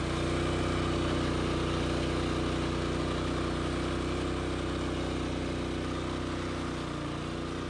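Engine of a 2013 Rokon Trail-Breaker two-wheel-drive trail motorbike running steadily as it rides through snow, slowly getting a little quieter toward the end.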